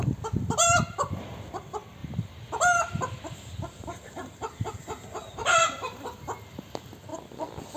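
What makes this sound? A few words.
chicken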